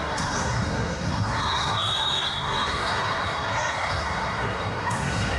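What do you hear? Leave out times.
Volleyball gym ambience: a murmur of voices echoing in the large hall, with short sneaker squeaks on the court floor and a few sharp ball thumps.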